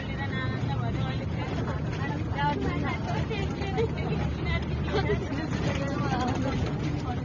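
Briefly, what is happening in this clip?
Passengers talking and laughing inside a moving bus, over the steady low rumble of its engine and road noise.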